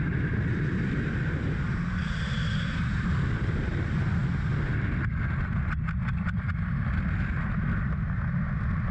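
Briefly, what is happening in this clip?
Loud, steady freefall wind rushing over a skydiving camera's microphone.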